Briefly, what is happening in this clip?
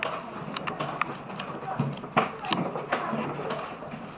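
Alpine coaster sled running along its steel track through a tunnel, with irregular clicks and clattering knocks from the wheels on the rails; voices are heard as well.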